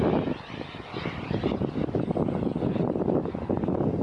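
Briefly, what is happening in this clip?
Jet aircraft flying past overhead: a continuous jet engine rush.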